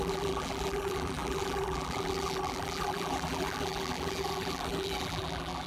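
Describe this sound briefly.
Thameslink Class 700 (Siemens Desiro City) electric multiple unit passing through the station at speed.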